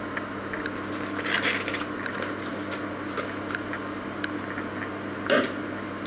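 A kitchen knife cutting into a block of butter, its foil-and-paper wrapper crinkling about one and a half seconds in, with small ticks and one sharp knock about five and a half seconds in.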